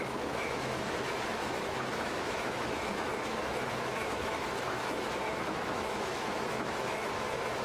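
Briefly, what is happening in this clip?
Tram running along street track, heard from inside the front cab: steady rolling noise of wheels on rail with a low, steady motor hum.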